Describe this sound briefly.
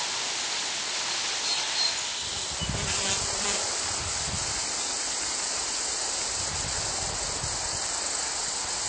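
Steady rush of river water at the rapids.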